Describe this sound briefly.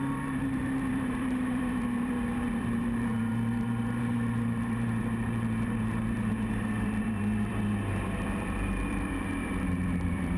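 Motorcycle engine running at road speed, its note falling steadily as the bike slows from fast cruising.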